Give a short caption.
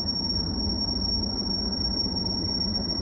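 High-voltage arc from a stainless steel inductor lead into a water bath, driven by a pulsed transformer circuit: a steady high-pitched whine over a low hum and a faint hiss.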